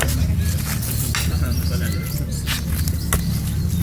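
Iron garden hoe chopping into soil: three sharp strikes, the second, about a third of the way in, the loudest, over a steady low rumble.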